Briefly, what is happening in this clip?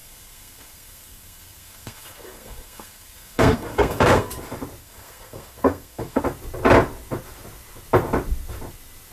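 Dishes being done.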